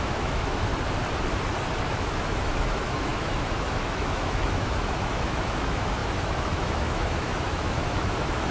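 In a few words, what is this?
river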